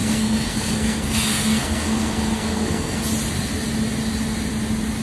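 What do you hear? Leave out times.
Electric freight locomotive moving slowly past close by, its steady hum growing louder as it comes nearer, with several short hisses of air.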